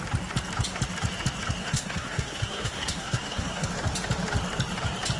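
Green horizontal stationary engine with twin flywheels running steadily, giving a rapid, even beat of low thuds, with light mechanical clicks over it.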